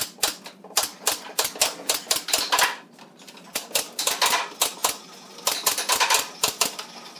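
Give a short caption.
Pneumatic nail gun firing nails into a wooden bed frame.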